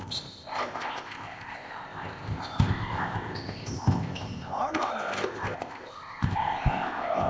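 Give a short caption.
Live basketball game sound in a gymnasium: a ball dribbling on the hardwood floor amid indistinct spectator and player voices.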